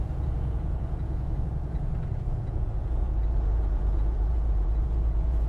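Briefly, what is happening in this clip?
Semi truck running down the highway, heard from inside the cab: a steady, loud low diesel drone with road noise.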